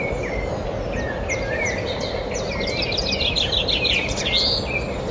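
Several birds chirping, a dense run of short, quick chirps and trills over a steady background hiss.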